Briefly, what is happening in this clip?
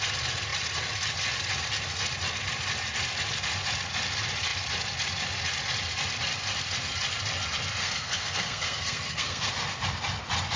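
Small narrow-gauge sugar-mill steam locomotive working along the line, a loud steady mix of chuffing and running noise.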